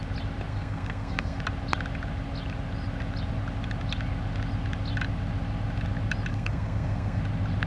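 M62 diesel locomotive's two-stroke V12 diesel engine running with a steady low drone as the locomotive slowly approaches hauling a freight train, growing a little louder in the second half. Short high chirps and sharp ticks sound over it.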